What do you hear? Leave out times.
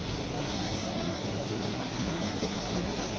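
Fast-flowing floodwater rushing steadily, with no breaks.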